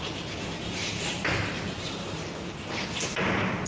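Chalk writing on a blackboard: faint scratching with a couple of sharp taps of the chalk against the board, the strongest about three and a half seconds in.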